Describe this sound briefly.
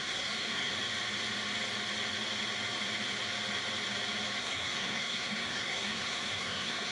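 Single-serve bullet-style blender running.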